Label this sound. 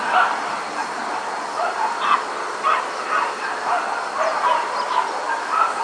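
birds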